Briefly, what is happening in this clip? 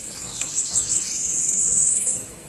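Outdoor ambience with birds chirping.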